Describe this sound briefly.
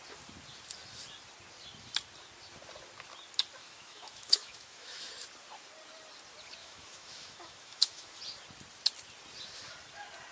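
Chickens clucking in the background.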